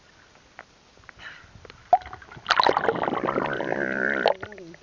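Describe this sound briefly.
Water splashing and gurgling as the microphone goes under water.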